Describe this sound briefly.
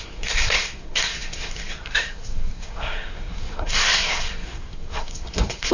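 Hands scraping and scooping loose potting soil on cardboard and handling a cardboard box.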